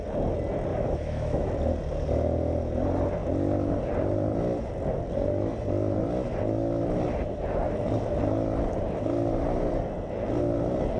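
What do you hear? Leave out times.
Dirt bike engine running under way, its pitch rising and falling as the throttle opens and closes, with heavy wind buffeting the microphone.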